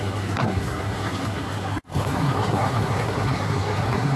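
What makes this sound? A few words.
mechanical hum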